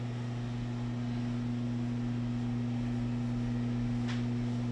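A steady low hum with a fainter, higher steady tone above it, unchanging throughout, and a faint tick about three and a half seconds in.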